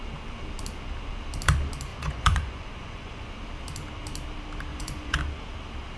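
Computer keyboard keys and a mouse button clicking, single sharp clicks at irregular moments with pauses between.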